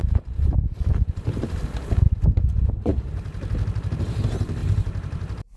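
Strong storm wind gusting and buffeting the microphone, with a snowmobile engine running underneath. It cuts off abruptly near the end.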